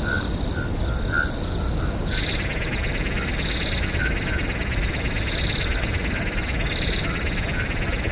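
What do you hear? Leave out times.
Night-time nature ambience.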